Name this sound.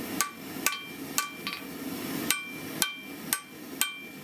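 hammer on anvil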